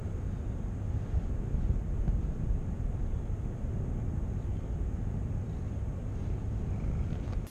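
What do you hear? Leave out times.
A domestic cat purring right against the microphone.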